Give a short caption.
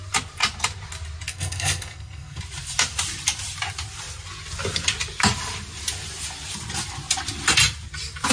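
Irregular small clicks and taps of a screwdriver and small parts against the plastic base of a Lenovo G50-70 laptop during reassembly.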